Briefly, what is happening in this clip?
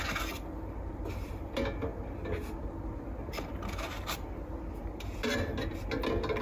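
Eggs being lifted from a cardboard egg carton and set into an air fryer's metal basket: soft rubbing and scraping with a few light knocks.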